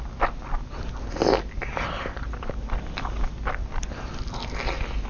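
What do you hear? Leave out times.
A person chewing big mouthfuls of fried rice and chicken.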